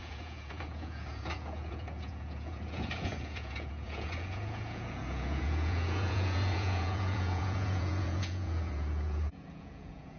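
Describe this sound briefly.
Garbage truck at work: its diesel engine runs.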